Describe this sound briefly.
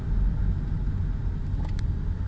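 Mitsubishi Galant/Legnum VR-4's twin-turbo V6 and road noise heard from inside the cabin as the car decelerates in third gear: a steady low rumble.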